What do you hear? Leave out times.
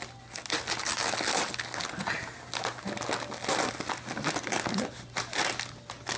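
Christmas wrapping paper crinkling and tearing as a toy poodle noses and paws at a wrapped present: irregular rustles and rips throughout.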